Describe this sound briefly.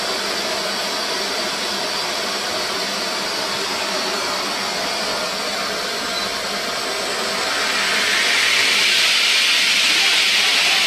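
CNC bridge saw's large segmented circular blade running and cutting a slab.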